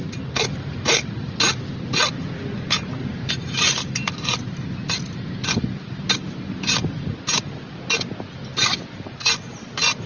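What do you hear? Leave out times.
Metal shovel digging into soil.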